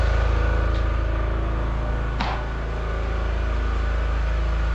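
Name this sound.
generator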